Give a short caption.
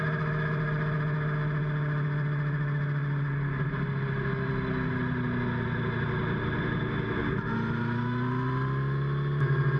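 Sport motorcycle engine and exhaust running at a steady cruise, heard close to the muffler.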